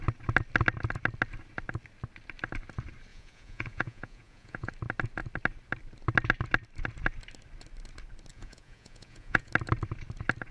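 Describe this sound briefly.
Mountain bike riding fast down forest singletrack, heard from a camera mounted on the rider or bike: tyres rolling over dirt and dry leaves, with frequent irregular knocks and rattles as the bike jolts over roots and bumps, over a steady rumble of wind and motion.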